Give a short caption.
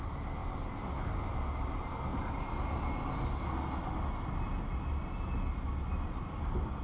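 Light rail tram running along its track, heard from inside the car.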